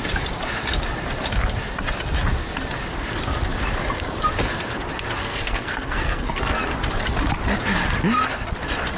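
Trials bicycle ridden over rocks, heard from a helmet camera: a rough, rumbling noise with frequent sharp clicks and knocks as the tyres, chain and frame hit the stone.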